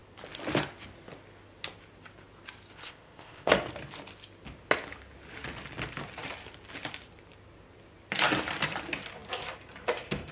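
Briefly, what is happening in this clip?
Household belongings being rummaged through and shifted around in a cluttered pile: wire hangers, plastic bags and small objects clicking, clattering and rustling in irregular bursts.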